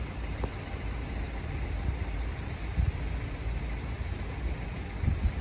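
Wind buffeting the microphone: an uneven low rumble with a few thumps over a steady hiss.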